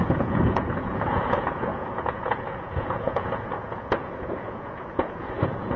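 Gunfire and explosions: a dense, continuous crackle of pops, with sharper, louder cracks at irregular intervals, about one to two a second.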